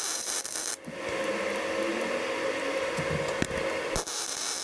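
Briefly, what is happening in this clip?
A Lincoln 216 MIG welder arc-welding a crack.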